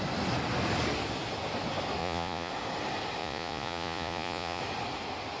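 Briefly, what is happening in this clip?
A JR Freight EF210 electric locomotive hauling a container freight train passes through the station without stopping.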